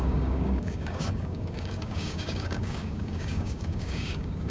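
Hands rubbing and rustling a cloth and wrap against a water-heater pipe, heard as a series of short scratchy rubbing sounds. There is a low rumble during the first second.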